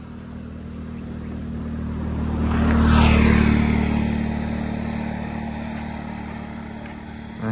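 A motor vehicle passes along the road. Its engine hum and road noise grow louder to a peak about three seconds in, then slowly fade away.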